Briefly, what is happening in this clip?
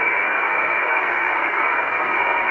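Icom IC-R8500 shortwave receiver's speaker hissing with band static in USB mode as the tuning knob is swept up through the 10 MHz band.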